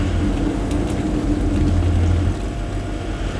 Poznan, Mateckiego street, kitchen - dishwasher
dishwasher doing its cycles. At the end of every 'beat' the machine makes a low frequency thump. The recorder mics were not able to pick it up but when you are in the room it really puts pressure on your ears. (sony d50)